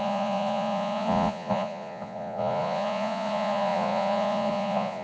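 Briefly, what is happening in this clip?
A large chainsaw running at full throttle, bucking a shagbark hickory trunk into rounds. Between cuts the engine eases off and blips.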